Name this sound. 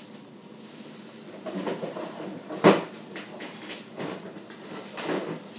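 knock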